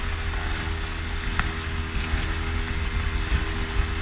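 Outboard motor of a rigid inflatable boat running steadily under way, a constant drone, with wind rumbling on the microphone and water rushing past the hull.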